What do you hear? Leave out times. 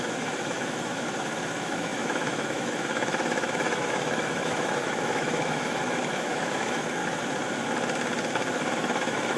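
Small metal lathe running steadily while light taper passes of a few thousandths of an inch are turned on a pipe maker's spoon bit, a constant motor-and-spindle hum.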